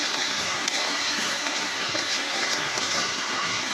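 Chicken karahi frying hard in hot oil in a karahi wok: a steady sizzling hiss with scattered small pops and crackles.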